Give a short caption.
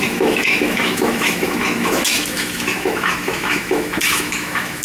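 A person eating chicken with his fingers, with irregular wet mouth clicks and smacks and occasional clinks of a fork on a plate.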